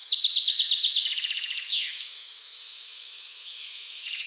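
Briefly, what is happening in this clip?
Birds chirping.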